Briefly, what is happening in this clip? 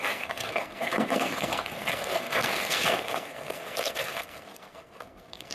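Paper crumpling and crinkling as it is stuffed under a metal charcoal chimney starter, with a few sharp knocks as the chimney is handled.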